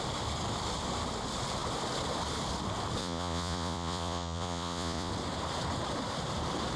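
Steady loud rush of water along the hull of a moving boat, with wind buffeting the microphone held close to the water.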